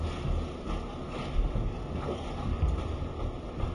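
Low, uneven rumble with a few dull bumps, like wind or handling noise on the microphone.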